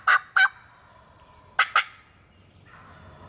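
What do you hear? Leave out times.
Wild turkey gobbler calling: about a dozen short bursts of sharp, rapidly repeated rattling notes, spread irregularly over the whole stretch.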